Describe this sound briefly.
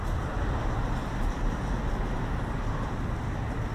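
Steady road traffic noise from cars passing on a busy roadway.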